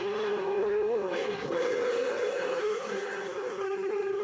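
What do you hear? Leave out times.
Steam chime whistle of Pere Marquette 1225, a Berkshire steam locomotive, blowing a long blast, a short toot.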